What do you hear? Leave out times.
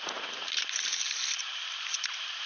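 Hand block plane shaving a small wooden strip.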